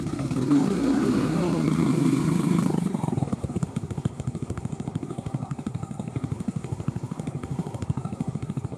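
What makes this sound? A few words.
motorcycle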